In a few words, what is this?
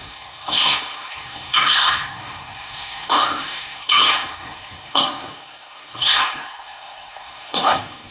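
spatula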